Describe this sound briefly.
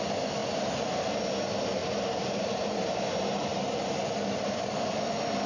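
Kärcher WD 2.250 wet-and-dry vacuum cleaner, with a 1200 W motor, running steadily while its floor nozzle sucks sawdust off a thin carpet.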